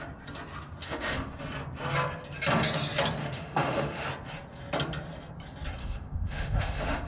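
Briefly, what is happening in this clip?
Metal grill burner parts scraping and rubbing as they are handled and lined up, in irregular strokes with a few sharper clicks and knocks.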